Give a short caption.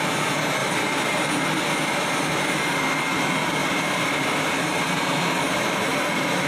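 Wolkinz Cosmo robot vacuum running: a steady rushing noise from its suction motor and brushes.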